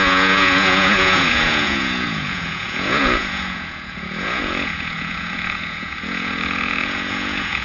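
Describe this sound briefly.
Motocross dirt bike engine under hard riding, its pitch climbing and dropping again and again as the rider opens the throttle and rolls off through the corners.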